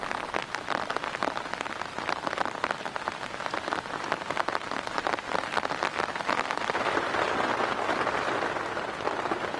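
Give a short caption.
Heavy rain pouring down steadily in a dense patter of drops.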